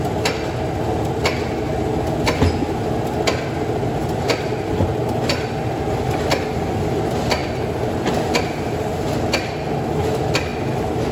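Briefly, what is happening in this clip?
Razorback Model C bacon slicer running.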